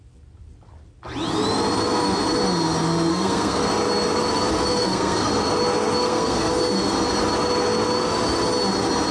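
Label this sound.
vacuum cleaner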